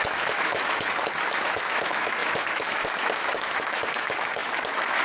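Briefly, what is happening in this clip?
Audience applauding: many hands clapping together without a break.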